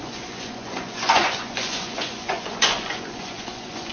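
Footsteps and handling noise as a person moves about a kitchen: a few brief knocks and scuffs, the loudest about a second in and again near three seconds.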